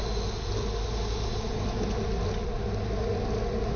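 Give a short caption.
Steady rumble of wind on a GoPro's microphone riding along on a racing bicycle at speed, with a constant hum of tyres on pavement underneath.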